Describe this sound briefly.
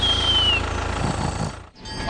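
Toy train set.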